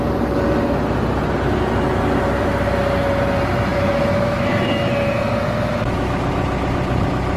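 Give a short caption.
Heavy diesel engines of road-construction machinery running, their tone shifting several times.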